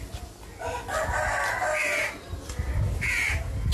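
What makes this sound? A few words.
crow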